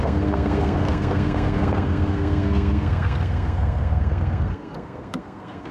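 A car engine running with a steady low hum, then switched off abruptly about five seconds in, followed by a single click.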